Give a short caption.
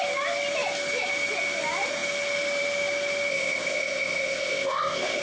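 Dyson DC11 cylinder vacuum cleaner running steadily with a constant high whine over its rush of air, its turbo brush head pushed back and forth across a carpet rug.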